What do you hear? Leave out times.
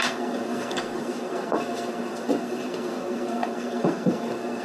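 Plastic ketchup squeeze bottle being handled: its cap opened and the bottle turned over and squeezed above a plastic bowl. This gives a few sharp plastic clicks and knocks.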